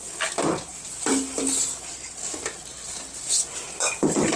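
Dry rustling and light knocks of a bundle of dried stalks and hollow dried gourds being handled and hung up, with a sharper tap about half a second in and a cluster of taps near the end.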